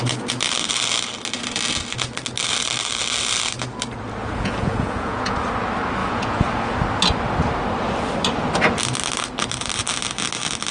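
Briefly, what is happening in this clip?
MIG welder filling holes in the sheet-steel inner door panel.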